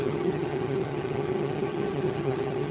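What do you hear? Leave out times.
Case IH 2688 axial-flow rotary combine harvester running.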